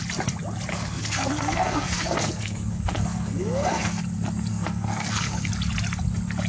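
Shallow muddy water splashing and sloshing irregularly as a person wades and gropes through it by hand, over a steady low hum.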